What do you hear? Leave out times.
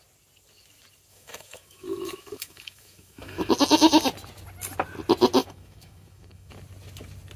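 Goats bleating.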